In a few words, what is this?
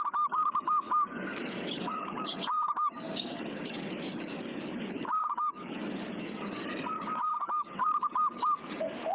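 zebra dove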